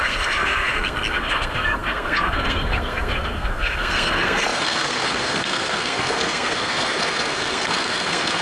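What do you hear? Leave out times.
A string of different bird sounds cut together.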